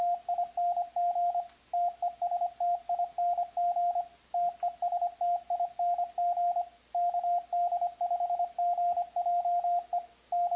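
Elecraft KX3 transceiver's CW sidetone: a single steady tone keyed on and off in Morse code dots and dashes, sending the keyboard-typed text "testing testing testing" and a call sign, with short pauses between words.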